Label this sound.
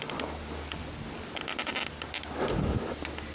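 fishing reel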